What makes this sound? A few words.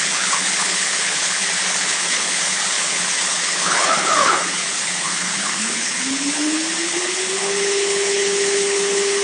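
CNC machine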